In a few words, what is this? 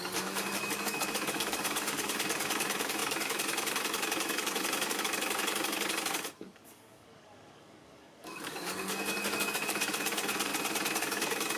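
sewing machine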